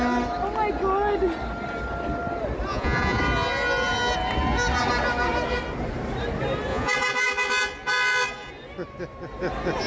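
Car horns honking in celebration: a longer horn about three seconds in, then a quick burst of about five short toots near the seven-second mark and one held blast just after, over street crowd voices.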